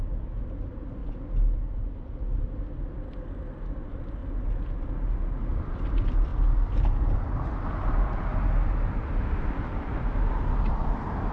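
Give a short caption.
Street traffic heard from a moving bicycle.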